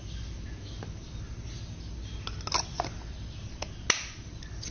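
Plastic cosmetic packaging being handled: a few scattered light clicks and brief rustles of plastic, over a faint steady room hum.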